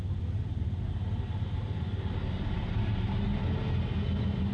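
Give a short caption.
Road traffic passing close by: the engine rumble of a bus and cars.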